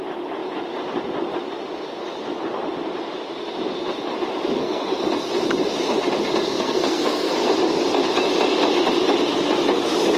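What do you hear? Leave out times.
JR Freight EF210 electric locomotive hauling unpowered Tobu N100 Spacia X cars past: a rumble that grows louder as the train draws near.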